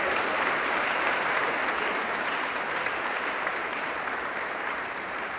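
An audience applauding, the clapping slowly fading toward the end.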